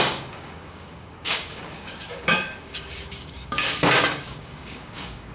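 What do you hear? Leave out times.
Steel angle iron and flat bar being handled and set against a hardwood block: a series of sharp metal clanks and knocks at irregular intervals, each with a short ring.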